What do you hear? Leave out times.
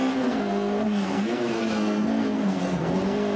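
In-cabin sound of a Peugeot 106 rally car's four-cylinder engine driven hard. The engine pitch climbs steadily and drops sharply again and again as it runs up through the gears and comes off for corners.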